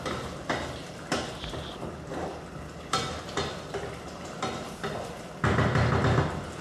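Wooden spoon stirring beef stew at the boil in a stainless-steel pot, scraping and knocking against the pot's sides and bottom over the bubbling liquid. A louder stretch of scraping and clatter comes about five seconds in.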